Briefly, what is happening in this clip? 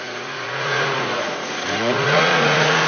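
Snowmobile engine revving under load while towing a bundle of cedar logs through snow.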